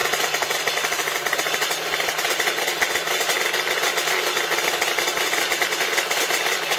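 188 cc twin-cylinder two-stroke engine running on a test stand on its first start-up: a fast, steady rattle of firing pulses.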